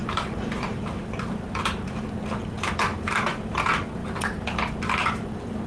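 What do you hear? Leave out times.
A plastic fork scraping and clicking in an aluminium foil pot pie tin, with mouth and chewing sounds, as irregular short clicks over a faint steady hum.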